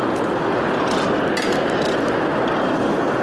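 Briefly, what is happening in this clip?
A coal forge's blower running, forcing air into the burning coal fire with a steady rush.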